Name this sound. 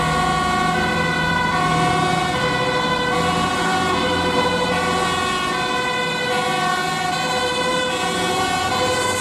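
fire engine siren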